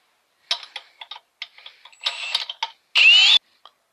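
A few clicks and knocks, then short runs of a power drill turning the crankshaft of a Puch TF/SG oil-pump test jig. The last run, a little past three seconds in, is the loudest and carries a whine that bends upward.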